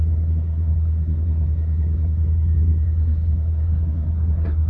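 Jaguar XF engine idling steadily, with one short click about four and a half seconds in.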